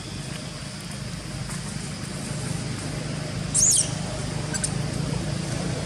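A young macaque gives one short, high-pitched squeal about four seconds in, over a steady low hum.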